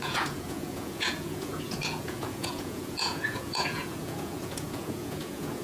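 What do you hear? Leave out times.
A utensil scraping and knocking against a metal mixing bowl as potato salad is scooped out into a serving bowl. It makes a scattered series of short clicks and knocks.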